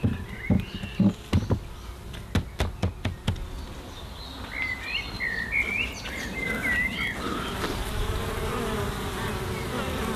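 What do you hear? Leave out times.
Honeybees buzzing in a steady hum around a hive that has just been opened and given an extra box.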